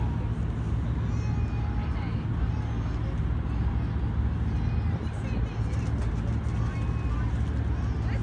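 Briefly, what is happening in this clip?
Steady low engine rumble, with people's voices faint in the background.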